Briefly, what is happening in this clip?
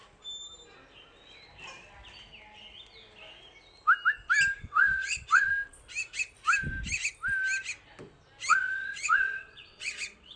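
Javan myna (jalak kebo) in a cage calling.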